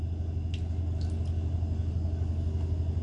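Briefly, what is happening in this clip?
A few light knocks of a jug against a mortar as ngo is poured into palm oil.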